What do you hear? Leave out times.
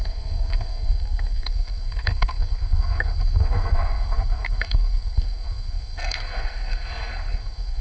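Fishing tackle being handled in a canoe: scattered clicks and knocks.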